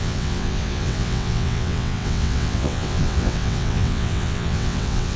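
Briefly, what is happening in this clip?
Steady rumble of a fishing trawler's engine and deck machinery under wind and sea noise.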